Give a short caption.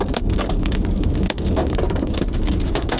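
Raindrops striking in a dense, irregular patter over a steady low rumble.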